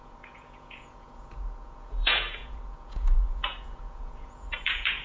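Snooker balls clicking as shots are played: a sharp click about two seconds in, the loudest, another a little over a second later, and a quick double click near the end, with a low thud about three seconds in.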